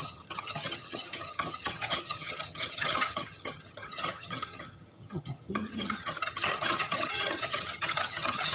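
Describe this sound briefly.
A wire whisk beating eggs and sugar in a stainless steel mixing bowl: a fast run of clicks and scrapes of wire against the metal.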